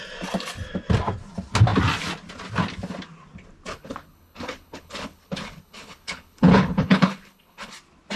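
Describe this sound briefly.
Irregular knocks, clunks and rattles of things being handled and set down inside a stripped-out van cab.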